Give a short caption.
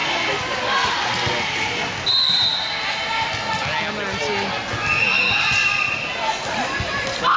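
Volleyball being played in a gym: the ball being struck and thumping on arms and floor again and again, with several short high-pitched squeaks, under constant chatter and calls from players and spectators, echoing in the hall.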